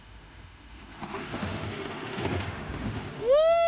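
Skateboard wheels rolling on a concrete skatepark bowl, a rough rumbling noise that grows louder. Near the end a loud, high-pitched whooping cheer cuts in.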